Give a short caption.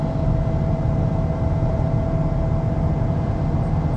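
Mercedes-Benz O405NÜ low-floor bus under way, its six-cylinder diesel running steadily with a low rumble and a steady whining tone.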